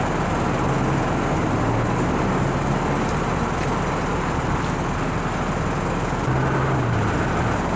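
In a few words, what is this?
traffic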